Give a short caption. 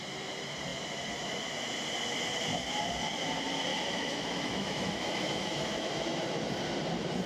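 Electric commuter train running, its wheels clattering over the rail joints.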